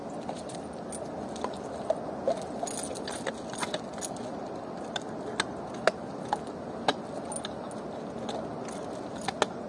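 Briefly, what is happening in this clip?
A chained dog eating bones: its metal tether chain clinks and jangles in irregular sharp clicks as it moves its head, with the crunch of bone between them.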